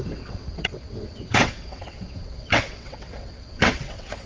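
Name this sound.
knocks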